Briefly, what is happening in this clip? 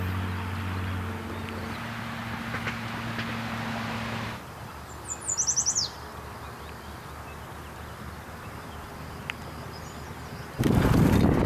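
Wind buffeting the microphone during a bicycle ride on a dirt trail, gusty and loud with many small knocks.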